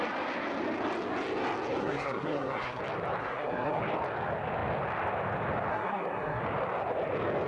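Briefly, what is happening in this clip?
F-16 fighter's Pratt & Whitney F100 turbofan running in a display flight, a loud continuous jet roar.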